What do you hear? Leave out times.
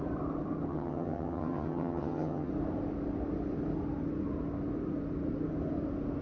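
Kawasaki-Sifang C151B metro train standing at a platform with its doors open: the steady hum and whirr of its onboard equipment and ventilation.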